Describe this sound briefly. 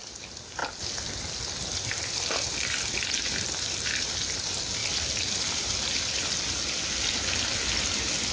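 Floured fish pieces frying in hot oil in a pan over a wood fire.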